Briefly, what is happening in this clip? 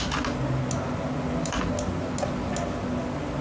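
Scattered clicks of a computer mouse and keyboard keys.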